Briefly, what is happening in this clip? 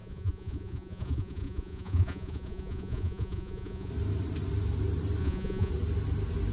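Food sizzling on a flat-top griddle over a steady low hum, growing gradually louder, with a few faint taps of a metal spatula or tongs.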